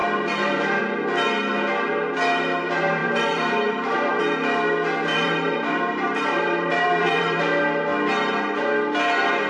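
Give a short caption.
Full peal of four steel church bells cast by the Böhler works in Kapfenberg, swinging together in a steady stream of overlapping strikes, each ringing on. This full peal (plenum) is rung only on the highest feast days.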